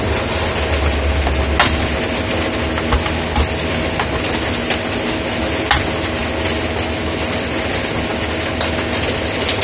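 Sharp plastic clicks and snaps as a spudger pries along the seam of a laptop's plastic case, the case clips popping loose: two loud snaps about four seconds apart, with a few smaller clicks between. Under them is the steady noise of a fan running at full speed.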